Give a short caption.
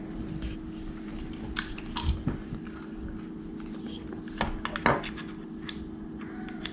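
Scattered small clicks and taps of hands handling a spinning reel's spool and fishing line, over a steady low hum.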